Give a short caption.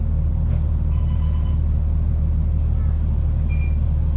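Alexander Dennis Enviro500 MMC double-decker diesel bus heard from inside the passenger deck.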